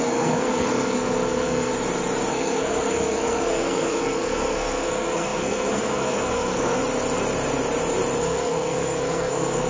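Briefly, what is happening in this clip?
Richpeace computerized single-head quilting machine running, its sewing head stitching steadily through a comforter with a constant mechanical hum and a held tone.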